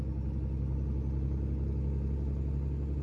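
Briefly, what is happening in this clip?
Semi truck's diesel engine heard from inside the cab, pulling under load through the gears of a manual transmission.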